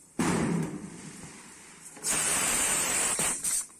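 Aluminium pressure cooker venting steam through its weight valve in two loud hissing bursts. A sudden one starts about half a second in and dies down within a second; a steadier one of about a second and a half near the end cuts off sharply. The cooker is still under pressure just after its two whistles.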